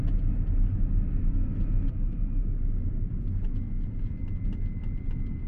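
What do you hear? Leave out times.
Large farm tractor's engine running under load, heard from inside the cab as a steady low rumble.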